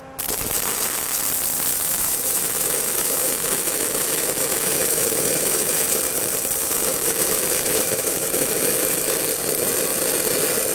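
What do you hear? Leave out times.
Stick-welding arc from a 6010 electrode running a bead on a steel pipe joint.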